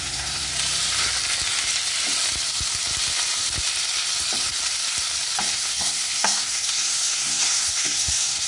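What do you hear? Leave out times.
Minced pork frying with chopped garlic in oil in a nonstick wok, with a steady sizzle. A wooden spatula stirs and breaks up the meat, with an occasional knock or scrape against the pan.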